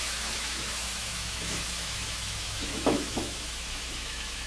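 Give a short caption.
Pork and chicken pieces sizzling in hot oil in a wok, a steady frying hiss.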